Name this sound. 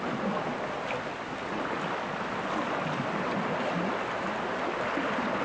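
sea waves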